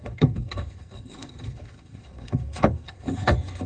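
Irregular metal knocks and clunks from a Citroën C4 rear suspension arm and its through-bolt being worked loose from a worn bush, the knocks bunching together in the last second and a half.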